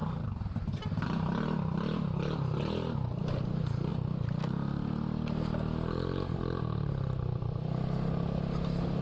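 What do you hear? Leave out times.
150cc GY6 scooter engine running as the scooter pulls away and rides off, its pitch rising and falling with the throttle.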